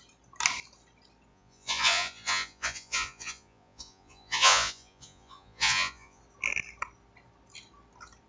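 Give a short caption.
Plastic ring light and tripod mount being handled and screwed together: scattered clicks, knocks and rattles as the light is twisted onto its stand.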